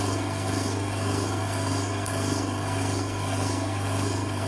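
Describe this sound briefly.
Electric vacuum pump running steadily, drawing down a vacuum chamber, with a strong low hum and a slight regular pulsing.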